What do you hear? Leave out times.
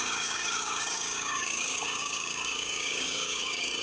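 Engine of a 7 hp rotary tiller (power weeder) running steadily, with mechanical rattle.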